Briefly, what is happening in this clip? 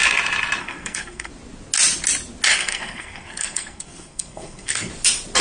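Clicks and clacks of a small die-cast metal model car being handled, its hinged doors worked open, with brief scraping and rubbing in between.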